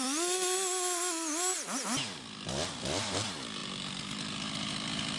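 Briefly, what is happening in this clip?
Gas chainsaw cutting into the base of a large tulip tree trunk during felling. Its engine pitch sags under load and recovers several times.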